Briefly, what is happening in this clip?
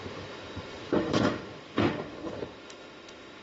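A handful of sharp clinks and knocks from metal fuel-rail line parts being handled while an old rubber injector hose is worked off the pipe end by hand.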